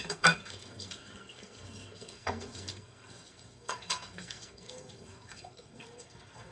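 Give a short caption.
Dishes handled at a table: a dozen or so separate clinks and knocks as plates are set down on the wooden tabletop and plastic cutting board.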